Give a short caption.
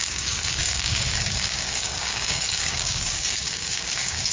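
Sauce-seasoned belly meat sizzling and crackling in a hot pan.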